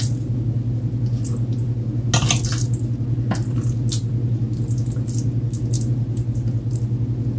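A metal spoon scooping moist ground-beef-and-rice filling from a glass bowl and packing it into a bell pepper: scattered soft scrapes, clicks and wet squishes over a steady low hum.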